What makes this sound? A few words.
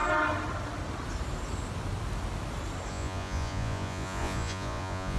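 vehicle horn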